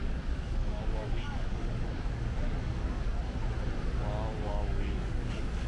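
Loud, steady low rumble of the Horseshoe Falls at Niagara, heard up close from the deck of a tour boat, with passengers' voices calling out briefly twice.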